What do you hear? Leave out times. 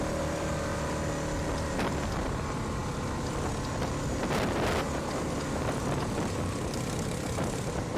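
ATV engine running as the quad rides along a rough dirt trail, its revs rising and falling, with wind buffeting the microphone.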